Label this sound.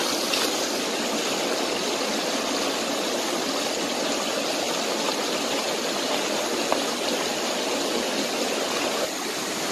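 stream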